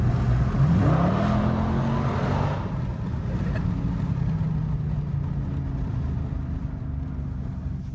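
2019 Dodge Charger Scat Pack's 6.4-litre 392 HEMI V8 on its stock exhaust, heard from inside the cabin. It drones steadily at highway speed, then about half a second in revs up under hard acceleration, rising in pitch for about two seconds. It then eases back to a lower, steady drone as the car lifts off.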